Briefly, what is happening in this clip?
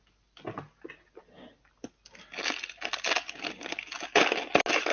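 Foil wrapper of a 1998 Topps Chrome football card pack being torn open and crinkled by hand. A few soft scattered ticks and rustles come first.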